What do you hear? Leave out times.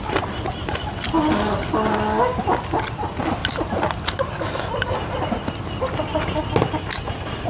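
Chickens clucking faintly.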